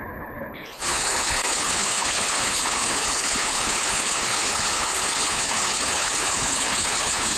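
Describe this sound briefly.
Small waterfall cascading down a rock face: a steady rush and splash of falling water.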